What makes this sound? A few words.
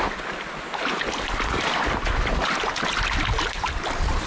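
fish splashing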